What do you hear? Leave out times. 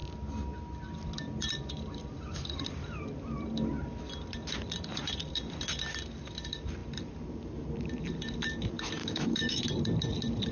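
Pomeranian puppy and adult Pomeranian moving about on a concrete patio.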